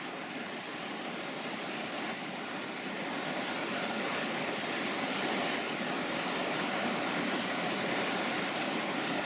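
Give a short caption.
Mountain river rushing over rocks and small rapids.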